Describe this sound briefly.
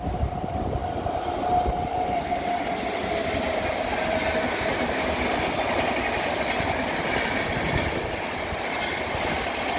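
Express passenger train running past at full speed: a steady rumble and clatter of wheels on the rails.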